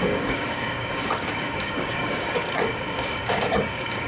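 A few faint, sharp clicks and knocks as an MSI Armor MK2 Radeon RX 580 graphics card is pivoted and pushed into its PCIe slot and against the metal case, over a steady faint hum.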